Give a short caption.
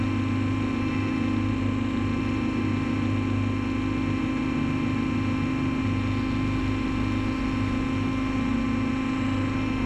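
Radio-controlled copter running and hovering, heard up close from a camera mounted on it: a loud, steady hum with a high whine over it that hardly changes in pitch.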